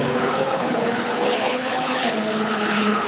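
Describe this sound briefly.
Endurance prototype race cars' engines at racing speed, several overlapping, revving up and down through gear changes as they brake for and power out of corners.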